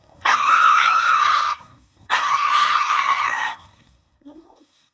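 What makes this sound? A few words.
dog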